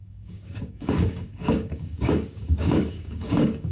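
Plastic toilet waste-outlet pipe knocked and pushed by hand to work it loose. About five sharp knocks come at an even pace, a little over half a second apart, starting about a second in.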